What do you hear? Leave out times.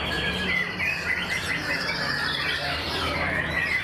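Caged white-rumped shamas (murai batu) singing at once, a dense, unbroken chorus of quick gliding whistles and harsher calls, with a steady low hum underneath.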